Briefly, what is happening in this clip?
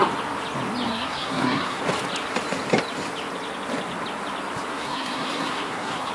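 Irish Setter puppies play-fighting in and around a fabric play tunnel.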